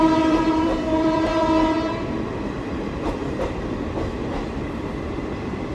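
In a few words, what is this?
train horn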